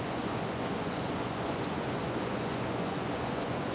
Ambiance Nature Night Cricket Calm Loop Stereo
Night Ambiance - Cricket, Calm - Loop
Gear : Sony PCM D100